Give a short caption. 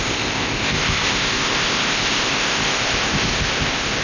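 A steady, even rush of falling water.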